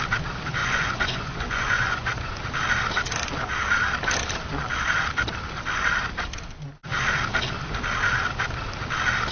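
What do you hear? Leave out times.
Bicycle in motion.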